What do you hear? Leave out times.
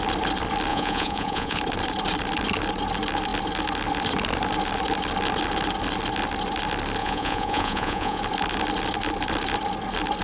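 Bicycle rolling along a gravel road: steady crunching of tyres on loose gravel with dense rattling and crackle, over a constant mechanical hum.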